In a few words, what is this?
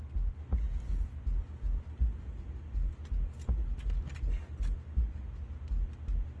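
hand tools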